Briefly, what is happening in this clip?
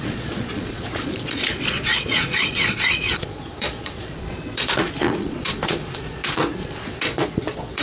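Forged steel cleaver blade honed on a wet, flat sharpening stone.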